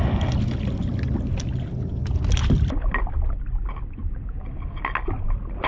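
Water splashing and sloshing as a landing net is dipped in and a hooked speckled trout thrashes at the surface, with irregular sharp splashes, the busiest near the end.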